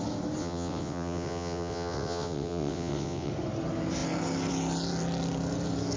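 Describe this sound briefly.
Engines of a pack of hot rod stock cars racing on a short oval track. The engine notes rise and fall as the cars accelerate down the straights and lift through the turns.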